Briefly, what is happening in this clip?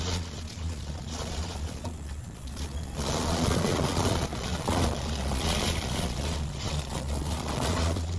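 Pieces of dry scrap wood knocking and clattering as they are loaded into plastic sacks, with the sacks rustling.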